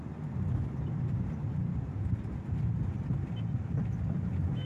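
Loud, steady low rumble inside the cabin of an air ambulance plane on the runway during an emergency landing, with the landing gear apparently failing. A steady high tone starts right at the end.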